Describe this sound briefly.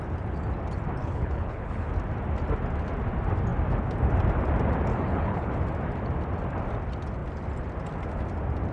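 Volcanic eruption: a steady, deep rumbling roar of lava churning and bursting in the crater.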